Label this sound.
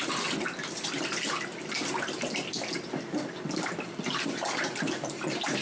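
water splashing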